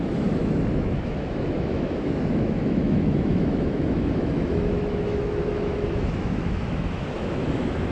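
Wind buffeting the microphone over the steady rush of surf breaking on a sandy beach. A faint, brief steady tone sounds a little past the middle.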